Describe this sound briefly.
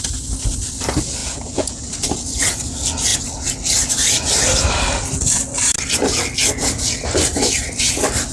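Hands rubbing a gritty foot scrub of coffee grounds, lime juice and baking soda over bare feet and heels.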